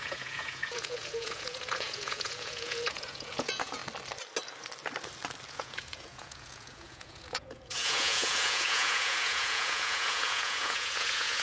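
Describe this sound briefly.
Chillies ground on a stone slab with a stone roller, in runs of rhythmic scraping strokes.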